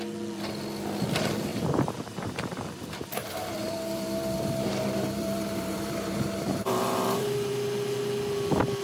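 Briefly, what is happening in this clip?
Cat 308 mini excavator running.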